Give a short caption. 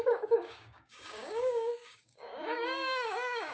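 A high, whining voice that rises and falls in pitch.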